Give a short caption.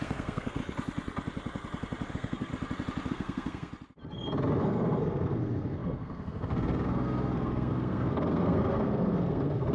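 Small engine of a motorized rail cart running steadily along the track.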